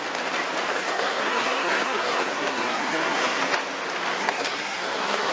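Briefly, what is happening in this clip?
Caterpillar demolition excavators breaking down a concrete building: a steady, dense crunching and rattling of broken concrete and masonry over the low hum of the diesel engines.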